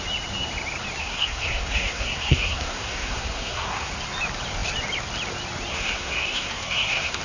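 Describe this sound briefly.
A horse's hoofbeats on soft arena dirt, faint and uneven, under a steady chorus of high-pitched chirping.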